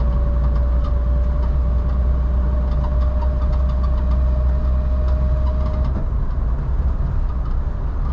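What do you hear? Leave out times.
1952 Willys Wagon driving: a steady low engine drone with a whine that slowly rises and falls in pitch.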